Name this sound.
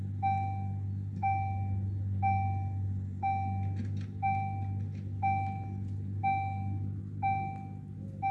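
level crossing bell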